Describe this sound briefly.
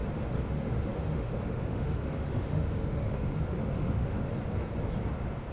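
Duewag/Kiepe B80D Stadtbahn light-rail car (built 1987) running, a steady rumble of wheels and running gear with a faint steady hum over it.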